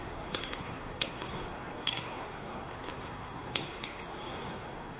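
A few sharp, irregular plastic clicks and taps as the parts of a Milton flask lid are handled and fitted together during reassembly, the loudest a little under four seconds in.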